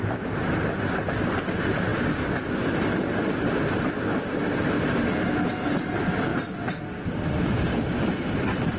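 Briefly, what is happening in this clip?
Train running along the track, a steady rolling rumble with the clatter of wheels over the rails.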